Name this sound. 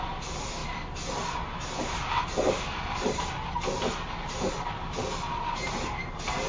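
spray can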